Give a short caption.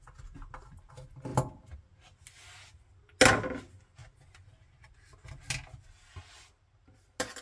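A Torx screwdriver turning a screw out of a dishwasher's plastic pump cover: scattered small clicks and scrapes, with a few sharper knocks of the tool against the plastic and tub.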